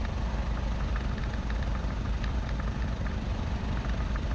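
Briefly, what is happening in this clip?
Concrete mixer truck's diesel engine running at idle while the truck stands still, a loud, steady low rumble close by.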